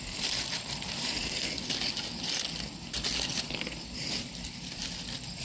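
Dry fallen leaves rustling and crackling as a hand picks chestnuts up from the leaf litter, with a few short, sharp crackles at irregular moments.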